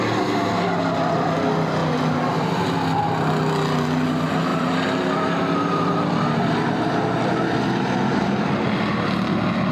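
Several stock car engines running at race speed around a short oval track. Their engine notes rise and fall as the cars pass.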